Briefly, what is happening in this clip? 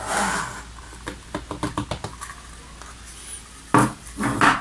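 Handling noises as a plastic flip cup is lifted off a wet acrylic-poured canvas and set down.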